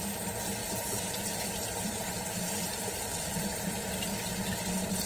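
Kitchen faucet running steadily into the sink, the stream splashing over chicken drumsticks being rinsed by hand.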